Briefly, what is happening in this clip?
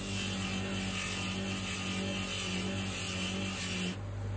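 Bench buffing wheel motor running with a steady hum.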